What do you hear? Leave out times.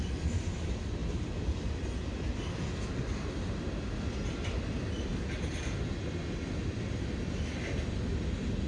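Freight train of tank cars and boxcars rolling past close by: a steady rumble of steel wheels on the rails, with faint brief high squeals here and there.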